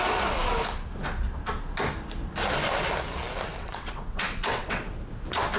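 Cordless power drill running in two short bursts of about a second each, driving M8 bolts into a UTV door hinge bracket. A steady high whine rides over each run, and light clicks and knocks from the tool and metal parts fall between the runs.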